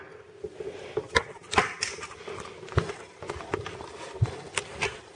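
Scattered light clicks and knocks of handling, as a coloured pencil and the camera are moved about over a tabletop, over a faint steady hum.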